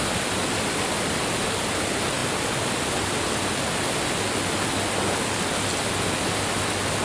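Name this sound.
hiss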